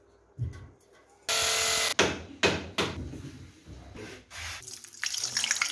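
A string of short, mixed household sounds: a loud half-second burst of noise and a few sharp knocks, ending with hot oil sizzling as malpoa batter fries in an iron kadai.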